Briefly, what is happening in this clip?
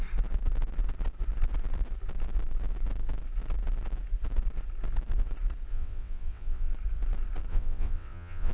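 Wind buffeting a helmet-mounted action camera's microphone on a fast mountain-bike descent, with a steady low rumble and frequent short knocks and rattles from the tyres and bike running over loose gravel.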